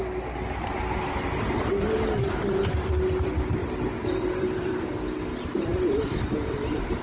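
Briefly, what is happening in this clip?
Pigeons cooing in a low wavering tone that keeps going, with a few faint high chirps from smaller birds, over a low background rumble.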